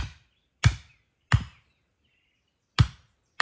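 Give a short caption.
Repeated blows of a tool on a wooden garden stake.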